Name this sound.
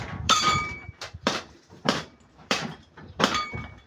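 metal knocking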